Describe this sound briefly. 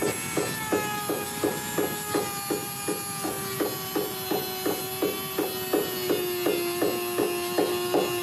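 Dremel rotary tool's cutoff wheel grinding through a metal screw. The motor whine sinks slowly in pitch under load.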